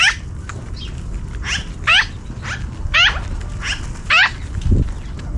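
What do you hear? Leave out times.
Magpies calling from a tree.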